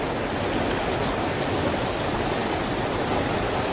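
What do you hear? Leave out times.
Mountain headwater stream rushing steadily over rocks, running high after heavy rain.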